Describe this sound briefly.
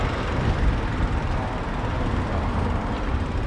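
City street traffic heard from a moving bicycle: a steady rush of road noise with motor vehicles passing.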